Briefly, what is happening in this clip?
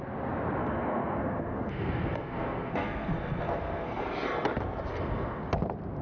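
Skateboards grinding and sliding along a long metal flat bar, a steady scraping rush, with several sharp cracks of boards popping and slapping down.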